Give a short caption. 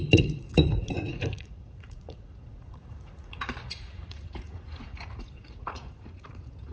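A metal fork scraping and clinking against a ceramic plate as it twirls spaghetti.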